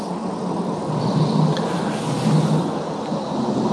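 Steady low rumbling background noise with no clear source, and a faint click about one and a half seconds in.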